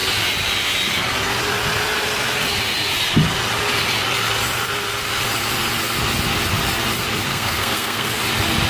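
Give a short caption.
Angle grinder with an abrasive disc on a backing pad grinding against the steel jaw of a bench vise.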